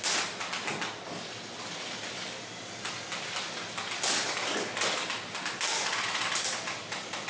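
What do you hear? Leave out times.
Lego combat robots with spinning weapons fighting: small electric motors whirring as the weapons spin up, with repeated plastic clattering and knocks as the robots collide.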